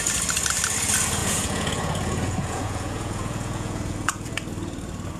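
A small motor or engine running with a fast, rough pulse, slowly getting quieter.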